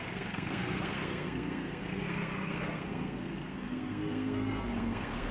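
A motor vehicle's engine running close by on a busy street, over general street noise. Its engine note rises about three and a half seconds in, and its low rumble is loudest near the end.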